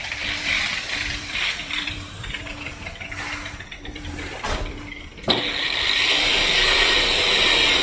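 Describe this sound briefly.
Handheld electric rotary polisher running with a steady whine as its pad buffs a car's painted door panel.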